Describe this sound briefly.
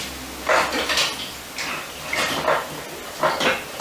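Kitchen utensils clinking and knocking against a glass mixing bowl and other dishes.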